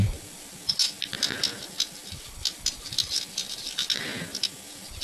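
Small plastic parts of a 1/144 Gunpla model kit being handled and fitted together: a scatter of light plastic clicks, taps and scrapes as a connector piece is pushed into place, the sharpest click about half a second in.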